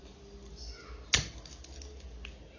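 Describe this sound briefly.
A small metal pick scraping and clicking against a stainless-steel watch's case back as it is pried off, with scattered sharp metallic clicks and short scrapes.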